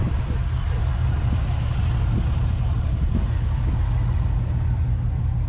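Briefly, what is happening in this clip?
Massey Ferguson 35's 2.5-litre three-cylinder diesel engine idling steadily.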